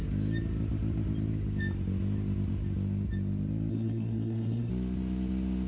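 ATV engine running at a low, steady speed, its pitch rising a little about four seconds in, with a few short knocks and rattles as the machine rides over the rough dirt trail.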